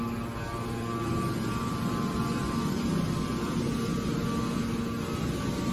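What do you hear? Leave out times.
Hydraulic scrap-metal baler's power unit running: a steady mechanical hum with held whining tones from the motor and pump that fade and return.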